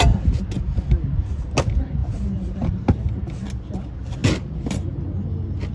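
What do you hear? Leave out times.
Steel brick trowel scraping mortar across the top of a brick course.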